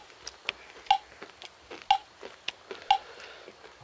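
Clock ticking once a second: five sharp, evenly spaced ticks, each with a short ring, and fainter clicks between them.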